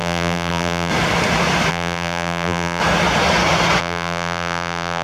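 Airbus A320-214's CFM56 turbofan engines running at low power as the airliner taxis on the runway, a steady jet noise with a low hum that grows slightly louder. A brief knock about two and a half seconds in.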